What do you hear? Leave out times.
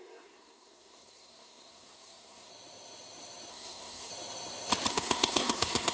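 Steam whistle sounding three loud blasts: long, short, long.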